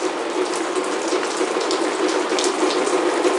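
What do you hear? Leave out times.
Steady, quiet rain, a soft hiss dotted with many small drop ticks.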